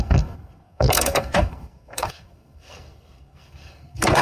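Metal clicks and clatter from bolting down a car battery's hold-down bracket: a few short clicks, with louder rattling bursts about a second in and again near the end.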